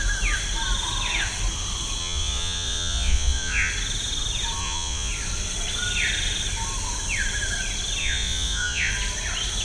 20181201 early morning
Early morning in summer. Forest birdsong, crickets and cicadas. South-eastern Queensland
bird, birds, birdsong, cicadas, field-recording, forest